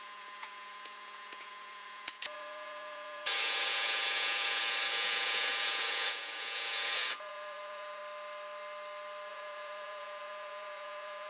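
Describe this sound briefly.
Metalworking on a small steel pocket clip.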